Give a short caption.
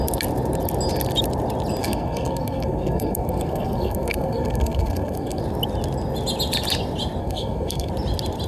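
House finches feeding on sunflower seed in a platform feeder.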